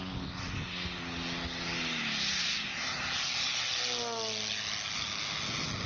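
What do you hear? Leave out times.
Hangar 9 P-51D Mustang giant-scale electric model passing, with no sound generator.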